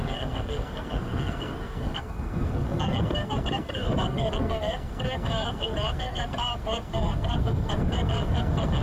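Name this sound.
jet airliner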